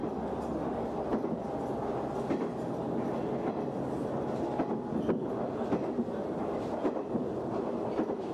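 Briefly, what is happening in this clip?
KiHa 110 diesel railcar running steadily along the line, heard from the front of the train: the engine's drone with the wheels clicking over rail joints, and a faint whine now and then.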